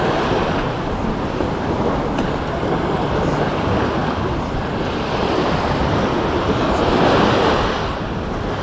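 Small sea waves breaking and washing up on a sand beach, with wind buffeting the microphone; one wave swells loudest about seven and a half seconds in and then falls back.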